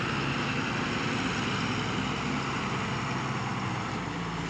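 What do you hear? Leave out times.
Diesel engine of a JCB 3DX backhoe loader running as it works soil.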